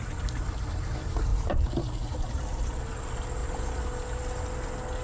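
Low steady outdoor rumble with a single sharp thump about one and a half seconds in, followed by a lighter knock.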